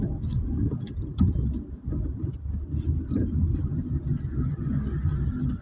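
Low, steady rumble of a car's engine and road noise heard from inside the cabin while driving slowly, with a few sharp clicks about a second in.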